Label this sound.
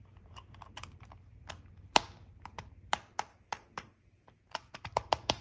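dash cam mount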